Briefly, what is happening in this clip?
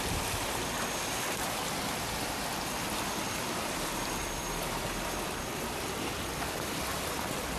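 Steady rush of a fast-flowing river, with wind gusting on the microphone in low rumbles now and then.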